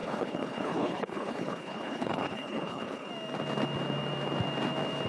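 Cabin noise of a Grumman light single-engine airplane taxiing, a steady hiss with a thin high whine that slides a little lower near the end, and a couple of faint clicks.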